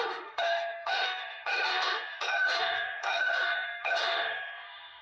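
Chipping hammer striking a welded steel test plate about twice a second to knock slag off the vertical weld bead, each strike leaving the plate ringing; the last strike rings out and fades near the end.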